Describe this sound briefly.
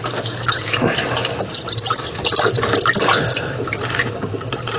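Hands being washed under a hanging upturned plastic-bottle washstand: water trickling and splashing into a basin below.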